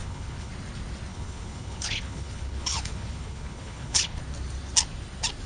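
Black birds calling while feeding: five short, sharp calls that slide down in pitch, spread over the last four seconds, over a steady low rumble.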